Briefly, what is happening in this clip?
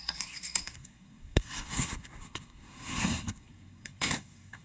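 RC bulldozer model's 3D-printed plastic track chains clattering over the sprockets, driven by electric motors with a steady high whine. The tracks run in short stop-start spurts.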